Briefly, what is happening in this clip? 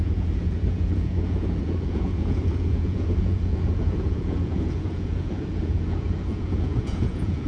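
Diesel-hauled passenger train rolling slowly past: a steady low rumble of the cars' wheels on the rails, under a low locomotive engine drone.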